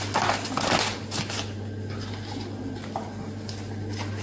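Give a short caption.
A sharp knock as an enamel mug is set down on the kitchen worktop.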